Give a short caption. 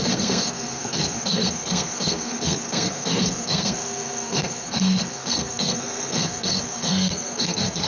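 3D printer stepper motors whirring in quick short bursts as the tilted 5-axis printhead lays down a small part, over the steady whir of the printhead's cooling fans.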